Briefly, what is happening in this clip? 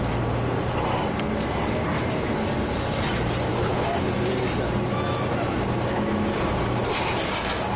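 Cabin sound of an Orion VII Next Generation diesel-electric hybrid transit bus under way: a steady drivetrain hum with several whining tones and road noise.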